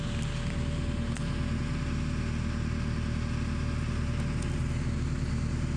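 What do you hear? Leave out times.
2.5-litre turbo diesel engine of an LDV V80 van idling steadily.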